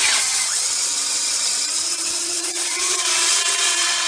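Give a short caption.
Huina 580 RC excavator's electric motors whining in short starts and stops as the boom, arm and bucket move, the pitch gliding up and down with each movement.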